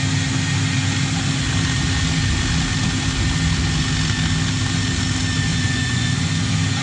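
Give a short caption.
Electric kitchen machine running its rotating drum grater attachment, grating nuts: a loud, steady motor hum with a thin constant whine above it.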